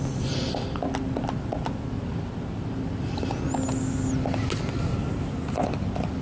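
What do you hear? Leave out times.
Dog's teeth chattering: scattered quick clicks, some in short rapid runs, with a few brief squeaky whimpers.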